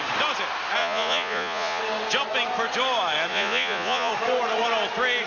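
A man's drawn-out exclamations over the audio of a televised basketball game, with steady crowd noise and a few sharp knocks.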